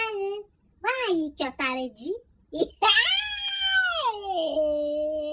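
A woman's high-pitched, child-like voice talking in short Igbo phrases, then one long drawn-out cry of over two seconds that drops in pitch partway through and holds low.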